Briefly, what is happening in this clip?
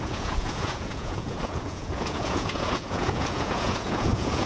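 Strong desert wind gusting hard, rushing and buffeting against the microphone in uneven surges.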